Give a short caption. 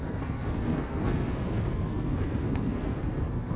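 Dualtron Thunder electric scooter riding along at speed: wind buffeting the microphone over the hum of its tyre rolling on rough asphalt, a steady dense rush with no let-up.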